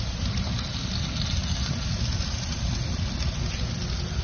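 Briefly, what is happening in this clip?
Whole jerk-seasoned snapper sizzling on the grates of a gas grill: a steady hiss with a low rumble underneath.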